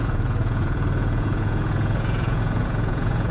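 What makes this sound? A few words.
motorcycle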